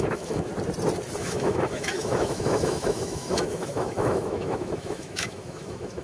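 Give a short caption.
Wind buffeting the microphone over choppy water by a small boat.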